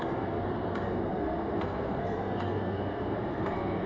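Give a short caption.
Steady loud workshop machinery din.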